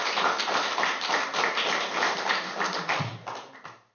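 Audience applauding, many hands clapping at once; the applause fades out just before the end.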